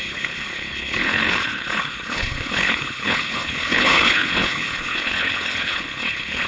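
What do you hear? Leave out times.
KTM 450 four-stroke single-cylinder dirt bike engine under way, heard from on board. The throttle opens and closes.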